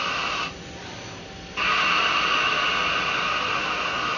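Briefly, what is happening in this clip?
Metal bar spinning in the spindle of a Tormach CNC mill used as a lathe while a fixed turning tool cuts it.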